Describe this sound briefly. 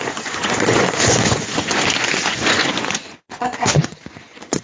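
Rustling and scraping from a phone being handled and moved about.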